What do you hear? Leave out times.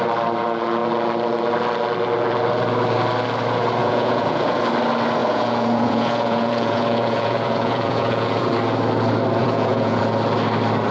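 Sikorsky S-76 twin-turbine helicopter lifting off from a hover and climbing away overhead, its main rotor and engines running loud and steady.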